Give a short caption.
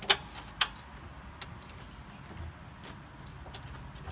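Irregular small metallic clicks and ticks as a compression nut and olive on a copper pipe are handled and threaded by hand onto a fitting, over a low steady hum.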